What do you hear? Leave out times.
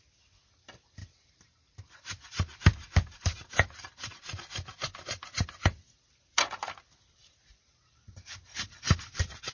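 Machete blade shaving and scraping bamboo strips against a wooden log.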